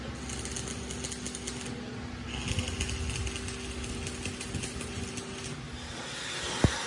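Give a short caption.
A power tool runs in three bursts with short pauses, a fast buzzing rattle over a steady hum.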